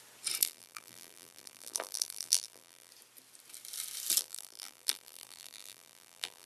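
Flat-blade screwdriver prying a plasma display glass up off its circuit board: a series of short clicks and scrapes of the metal blade against the glass and board, with a longer scrape near the middle.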